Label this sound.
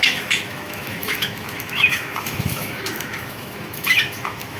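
budgerigar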